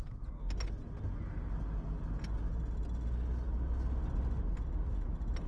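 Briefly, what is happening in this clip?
Car rolling over railroad tracks, heard from inside the cabin.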